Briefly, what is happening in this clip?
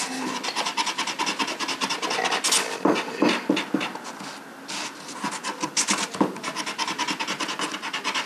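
Pencil eraser rubbing quickly back and forth over paper cut-out letters, erasing pencil lines, in a long run of fine scratchy strokes.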